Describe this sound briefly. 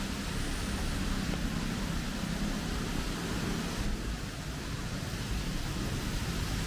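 Steady rain with road traffic: a continuous hiss of rain over the rumble of vehicle engines.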